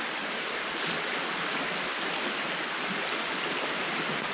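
Steady rush of flowing creek water, with a couple of faint clicks, about a second in and near the end.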